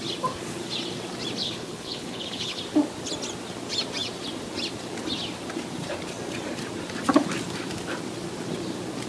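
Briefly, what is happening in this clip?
Domestic hens clucking faintly, with many short, high chirps scattered throughout.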